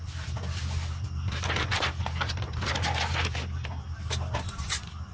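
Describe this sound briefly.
Rustling of a plastic DTF transfer film and cotton T-shirt fabric as the transfer is laid and smoothed onto the shirt by hand, in irregular strokes.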